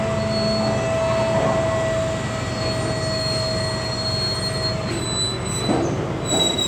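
Container wagons of a freight train rolling past at close range: a steady rumble of steel wheels on rail, with thin high squealing tones from the wheels. A few wheel knocks come near the end.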